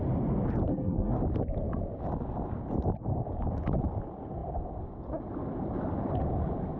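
Churning whitewater rushing and splashing right at a GoPro's microphone as a bodyboard is paddled out through broken waves, with water and wind buffeting the mic. The rush is steady, with many short sharp splashes through it.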